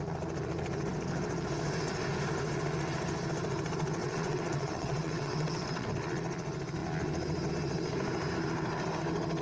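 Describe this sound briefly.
Robinson R44 helicopter lifting off and departing.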